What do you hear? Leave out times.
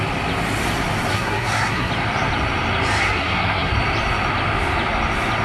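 ATR 42-500's two Pratt & Whitney Canada PW127 turboprop engines running with propellers turning, at a steady level: a low drone with a thin whine above it, as the aircraft sits on the runway before its takeoff roll.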